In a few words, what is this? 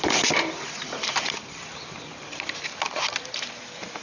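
sailboat gear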